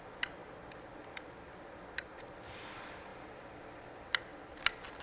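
Metal clicks of a flat snap ring being worked into its groove in the clutch drum of a 42RLE automatic transmission: a few single clicks, then a quick run of sharper clicks near the end as the ring seats.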